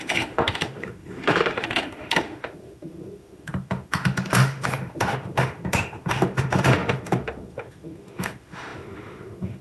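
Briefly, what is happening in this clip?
Irregular small clicks, taps and scrapes of a screwdriver and wires being handled against plastic electrical fittings as a wire is fastened into a terminal.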